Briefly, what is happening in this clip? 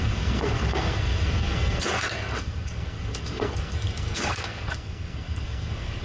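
Rifle fired repeatedly from a rest in an indoor range.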